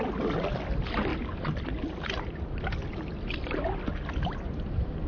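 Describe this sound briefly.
Kayak paddle strokes splashing at an uneven rhythm, with water sloshing against the hull, heard close up through a hull-mounted GoPro over a steady low rumble.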